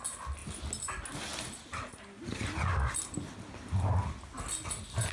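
Two dogs play-fighting up close: irregular bursts of dog vocal noise and scuffling. It is loudest in a few short bursts in the second half.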